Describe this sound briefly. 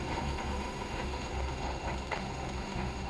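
Myford Super 7B lathe running slowly in back gear, driven by a three-phase motor on an inverter (VFD) being turned down to about 10 hertz: a steady low hum with faint, irregular ticking from the drive.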